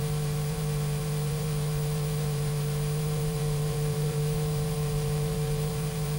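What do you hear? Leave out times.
A steady, unchanging hum made of several constant tones, the loudest a low one, with nothing else happening.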